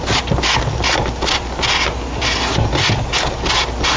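Metal pipe being twisted to work it out of cured rigid polyurethane casting foam in a silicone skull mold: a string of short rubbing scrapes, about two to three a second.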